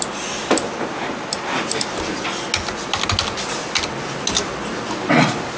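Computer keyboard being typed on, keys tapped in short irregular runs as a case number is entered into a search field.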